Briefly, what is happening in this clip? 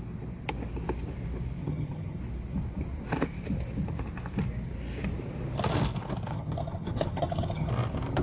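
Plastic center-console trim being unscrewed and pried loose by hand.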